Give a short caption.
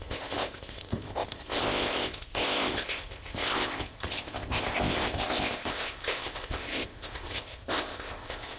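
Packing tape being cut and ripped off a cardboard shipping box, with the cardboard scraping and rustling: an irregular run of short tearing and crinkling noises, with a few longer rips.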